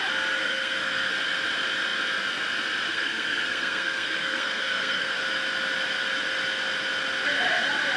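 Electric oven running with its grill element on, a steady hum and hiss with a faint steady tone through most of it.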